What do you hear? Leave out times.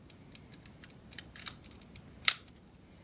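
Plastic parts of a Power Master Optimus Prime Transformers toy clicking and snapping as they are turned and shifted by hand: a steady run of small clicks.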